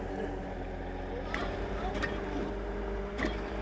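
Helical earth screw being driven into the ground by a hydraulic drive head, with the powering machine's engine running steadily underneath. The screw is meeting tougher soil below the topsoil.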